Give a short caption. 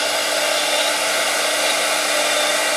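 CNC router spindle running at high speed while its tapered carving bit cuts a relief into a wooden panel: a steady pitched whine over the hiss of the cutting, unchanging throughout.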